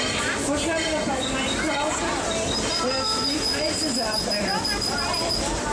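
A narrow-gauge passenger train rolling along with a steady low rumble. About halfway through, a high, steady squeal from the wheels on the curving track starts and holds for roughly three seconds.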